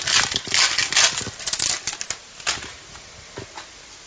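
Foil wrapper of a 2018 Panini Prizm football card pack torn open and crinkled by hand: a run of short, faint rips and rustles that stops about three seconds in.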